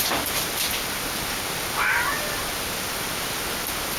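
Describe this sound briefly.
Several light taps and knocks.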